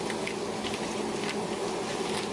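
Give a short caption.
Steady sizzling of food cooking in pans on a gas stove, over a low steady hum.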